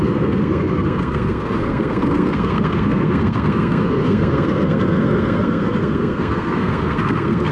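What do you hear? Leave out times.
Plastic hull of a sit-on-top kayak scraping steadily along asphalt as it is towed behind a truck on a chain, mixed with the truck's road noise.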